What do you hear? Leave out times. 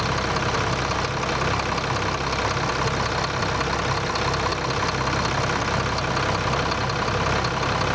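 Mercedes-Benz 1728 truck's diesel engine idling steadily, heard close up at the engine.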